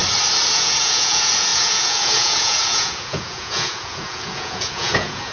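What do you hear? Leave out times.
GWR 0-6-0 steam locomotive No. 3205 venting steam in a steady hiss.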